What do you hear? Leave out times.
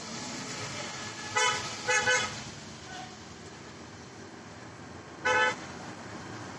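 Vehicle horn sounding in short toots.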